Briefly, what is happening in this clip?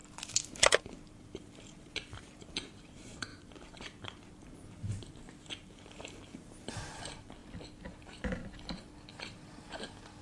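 Close-miked biting and chewing of greasy thin-crust margherita pizza, the crisp crust crunching.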